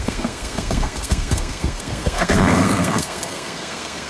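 A horse's hooves clip-clopping, an irregular run of knocks, with a louder sound lasting about half a second about two and a half seconds in.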